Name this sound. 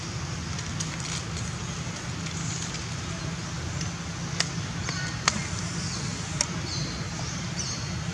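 ambient noise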